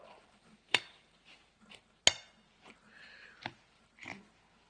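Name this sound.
spoon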